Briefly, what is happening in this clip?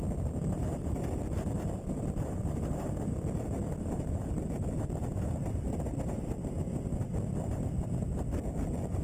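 Kawasaki ER-5's 500 cc parallel-twin engine running under way through a short Delkevic Mini 8-inch slip-on exhaust, giving a loud, steady exhaust note.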